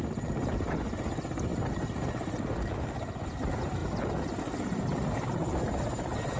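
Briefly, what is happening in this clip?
A Mil Mi-8-type twin-turbine helicopter running at close range: steady rotor noise with a high turbine whine.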